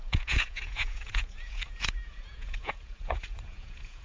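A handful of sharp knocks and slaps on water, the two loudest close together near the start and a few lighter ones later, from paddle boarding: paddle and board striking the water and each other.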